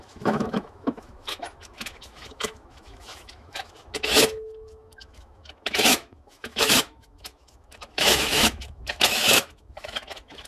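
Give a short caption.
Ratchet working bolts on a V6's intake manifold: short, irregular bursts of clicking and tool clatter.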